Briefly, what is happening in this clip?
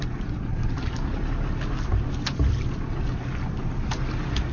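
Fishing boat's engine running steadily at sea, with wind noise on the microphone and scattered sharp ticks and taps.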